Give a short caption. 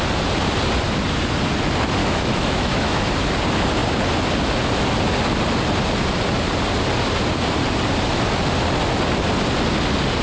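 Loud, steady rush of airflow and wind buffeting the microphone of a small airplane in flight, climbing out after takeoff.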